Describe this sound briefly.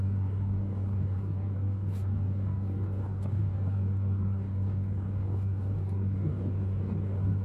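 A steady low hum, with a few faint clicks and knocks from particleboard cabinet panels being handled and fitted together.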